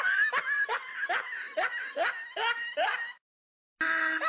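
High-pitched laughter: a run of quick 'ha' syllables, each dropping in pitch, about three a second. It breaks off briefly about three and a half seconds in, then starts again.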